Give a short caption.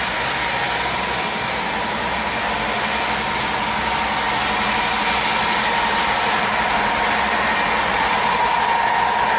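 Model trains running on the layout's track.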